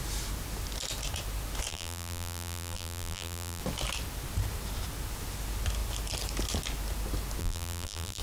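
Irregular clusters of sharp clicks and short scratches as a tabby kitten bats and pounces on a fur-covered plastic toy mouse on a woven rug. The loudest click comes just after the start.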